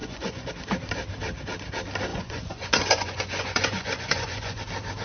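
Apple pieces rubbed quickly on a metal box grater standing in a steel pot: a continuous run of rapid rasping scrapes, with a few louder strokes about three seconds in.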